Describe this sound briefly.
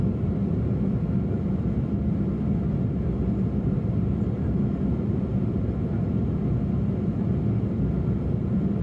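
Steady cabin noise of a KLM Embraer E175 in flight, heard from a window seat over the wing: the deep even rush of its two GE CF34 turbofan engines and the airflow, with a faint steady tone above it.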